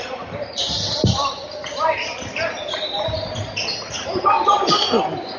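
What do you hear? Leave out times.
A basketball dribbled and bouncing on a hardwood gym floor during play, in an echoing hall.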